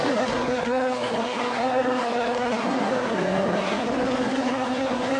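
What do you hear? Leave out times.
Several Super 1600 rallycross cars racing together, their 1.6-litre four-cylinder engines revving hard, with several engine notes overlapping and rising and falling through the corners.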